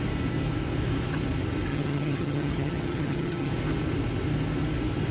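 A steady low background hum, with a few faint soft ticks and slides of trading cards being flipped through by hand.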